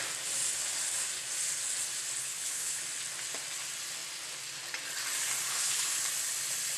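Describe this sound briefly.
Fish pieces and onion masala sizzling in oil in a karahi, turned over with a steel spoon that scrapes the pan and clicks against it a few times.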